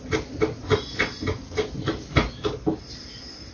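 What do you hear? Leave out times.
Wire whisk beating thin crêpe batter in a glass bowl.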